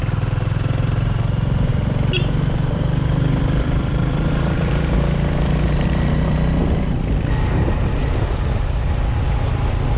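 Royal Enfield single-cylinder motorcycle engine running steadily at road speed under the rider, with its low exhaust thump loud and constant. A brief high-pitched chirp cuts through about two seconds in.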